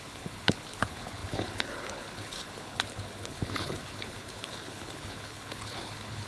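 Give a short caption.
Steady patter of rain, broken by scattered sharp clicks and knocks from camera handling and movement through wet grass.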